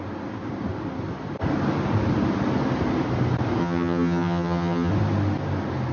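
Wind buffeting the microphone: a steady rushing noise with a low rumble, which dips for an instant about one and a half seconds in and then comes back louder.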